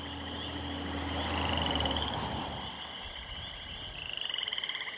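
Frogs calling in a night chorus, overlapping trills repeating. A low hum underneath fades out about two seconds in.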